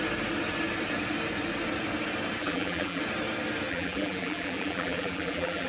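Steady machinery hum with a constant hiss and a few faint steady tones, unchanging throughout.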